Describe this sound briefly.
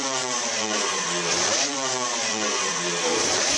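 Honda NSR150's single-cylinder two-stroke engine, fitted with a Tyga aftermarket exhaust, blipped repeatedly on the stand.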